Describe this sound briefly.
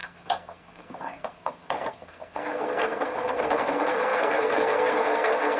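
A few scattered clicks and taps.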